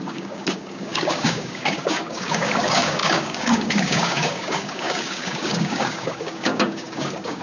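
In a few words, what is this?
water splashing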